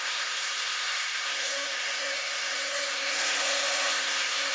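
DeWalt DWE7491RS 10-inch table saw running with a dado stack fitted, cutting a groove in a plywood drawer piece as it is fed through. The motor's steady hum and whine hold throughout, and the cutting noise grows louder about three seconds in.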